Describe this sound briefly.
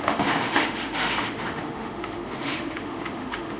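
Light clicks and taps of a ping-pong ball and shelties' paws on tatami as the dogs scramble after the ball, coming in irregular clusters.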